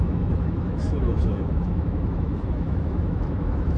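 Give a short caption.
Steady low rumble of road and engine noise inside a moving car's cabin while it drives at speed.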